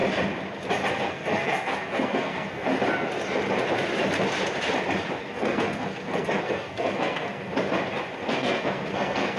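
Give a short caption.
Iyotetsu 3000 series electric train running along the line: a steady rumble of wheels on rail with frequent clacks from the rail joints, heard from inside the leading car.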